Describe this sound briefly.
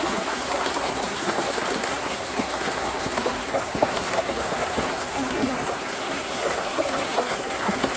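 Shallow stream running over rocks, a steady rushing trickle of water.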